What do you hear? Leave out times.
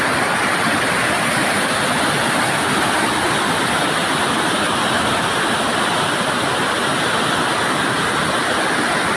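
Whitewater of a steep mountain torrent rushing over boulders: a loud, steady rush of water noise.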